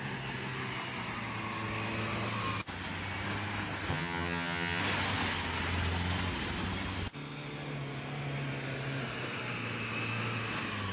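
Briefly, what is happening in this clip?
Maruti Suzuki Gypsy's petrol engine running hard under load off-road through mud, its note rising and falling.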